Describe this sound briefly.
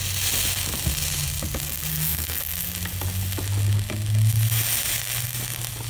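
Hot soldering iron melting solder along a copper-foiled stained glass seam, the flux sizzling and crackling in stretches as the solder flows.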